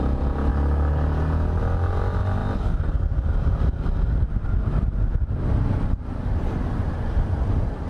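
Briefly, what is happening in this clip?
Yamaha XTZ 250 Ténéré's single-cylinder engine under way at town speeds, speeding up and easing off several times, its pitch rising in each pull and falling back at the shifts and when slowing.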